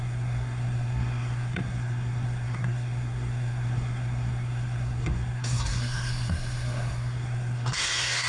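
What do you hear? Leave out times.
Steady low hum with a few light clicks.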